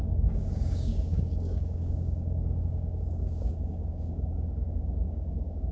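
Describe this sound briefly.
2017 Corvette Grand Sport's 6.2-litre V8 running at an easy cruise, heard from the open-top cabin as a steady low engine and road rumble.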